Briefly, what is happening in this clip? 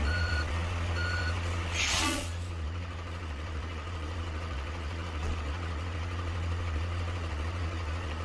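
A dump truck's reverse alarm beeping at an even pace over its idling diesel engine as the truck backs up to be hitched to a trailer.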